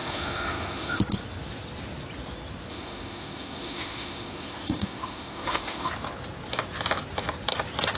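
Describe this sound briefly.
Steady high-pitched insect chirring with a few sharp clicks.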